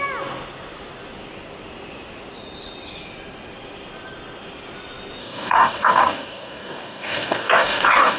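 A domestic cat meows once, its pitch falling, and the meow ends under half a second in. Later come a few short rustles and taps of paper, about five and a half seconds in and again near the end.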